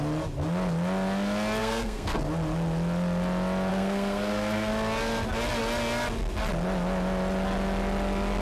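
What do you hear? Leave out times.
Suzuki Jimny rally car's engine, heard loud from inside the cabin.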